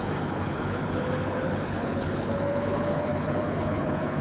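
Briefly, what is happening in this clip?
Madrid Metro Line 2 train running through a tunnel, heard from inside the car: a steady rumble of wheels on rail, with the traction motors' whine rising in pitch as the train picks up speed.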